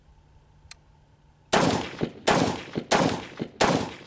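AR-15 rifle fired semi-automatically: five shots about three quarters of a second apart, each with a short echoing tail, after a light click.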